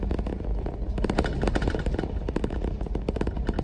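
Car driving slowly over a rough village road, heard from inside: a steady low rumble of road and engine noise with dense, irregular crackling and rattling.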